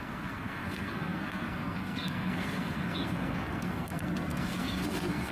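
Water from a street hand pump running into a red plastic bucket, a steady rush, with short high bird chirps over it and a few sharp knocks near the end as the bucket is handled.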